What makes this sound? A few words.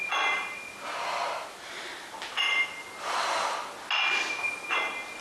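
dumbbell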